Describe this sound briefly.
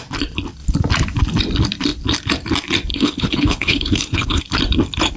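Close-miked chewing of firm, springy braised abalone: a rapid run of wet clicks and squelches from the mouth.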